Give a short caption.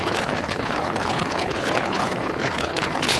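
Steady wind rushing over the microphone of a phone filmed from a vehicle moving at highway speed, with road and engine noise mixed in underneath.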